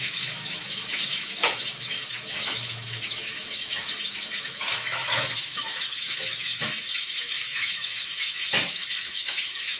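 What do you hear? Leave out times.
Kitchen dishes and utensils clattering.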